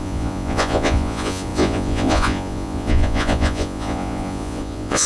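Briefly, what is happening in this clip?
Small scattered clicks and taps of a Heljan Class 33 OO-gauge model diesel locomotive being handled and set down on the track, its wheels clicking onto the rails, with a faint steady hum underneath.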